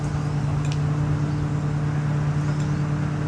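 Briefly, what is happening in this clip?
Steady low mechanical hum, as of a running motor, with a few faint clicks from people eating with forks.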